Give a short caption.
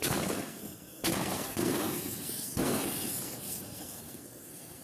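Red Apple 1.4G canister firework shells going off in a rapid, uneven series: about fifteen sharp, loud reports, each trailing off into a decaying tail.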